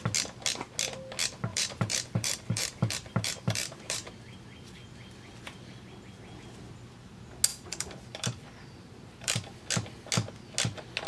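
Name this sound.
ratchet wrench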